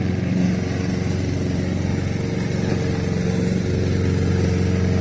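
Katana petrol lawn mower engine running steadily as it mows grass.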